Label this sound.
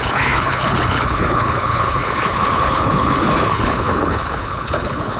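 motorcycle engine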